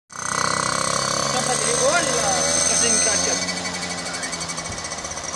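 Motorcycle engine running at a steady, rough pitch, with people's voices over it; the engine's low hum falls away near the end.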